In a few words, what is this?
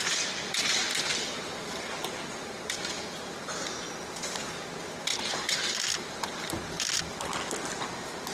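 shinai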